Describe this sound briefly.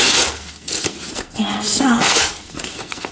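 Pencil scratching and paper shuffling.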